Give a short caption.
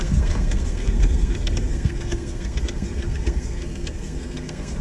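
A trailer wheel spinning freely on its hub bearing after being turned by hand.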